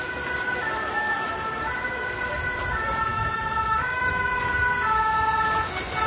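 Emergency vehicle's French two-tone siren, alternating between a higher and a lower note about once a second and getting louder near the end as it approaches.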